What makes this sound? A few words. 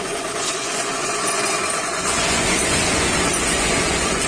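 air compressor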